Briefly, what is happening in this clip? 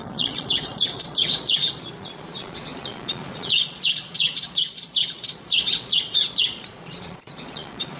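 Bar-winged prinia (ciblek) singing.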